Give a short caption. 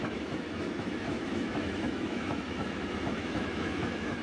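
Class 203 diesel-hydraulic locomotive passing close by.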